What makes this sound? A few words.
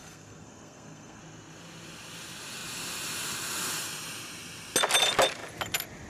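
glass bottle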